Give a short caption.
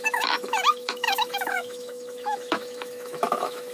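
A plastic bread bag rustling, with light knocks and taps as items are handled on a kitchen counter.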